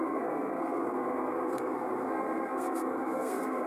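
Yaesu FT-450D transceiver receiving in upper sideband on the 11 m band with no station transmitting: a steady hiss of band noise from its speaker, thin and narrow because only the voice range passes its sideband filter.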